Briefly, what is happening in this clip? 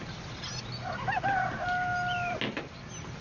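Birds in the background.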